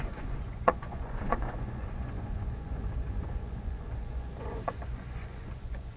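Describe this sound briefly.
Car heard from inside the cabin driving over a rough, potholed road: a steady low engine and road rumble with repeated sharp knocks and rattles as it jolts over bumps.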